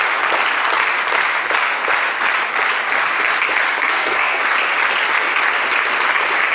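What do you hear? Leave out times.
Audience applauding steadily with many hands clapping.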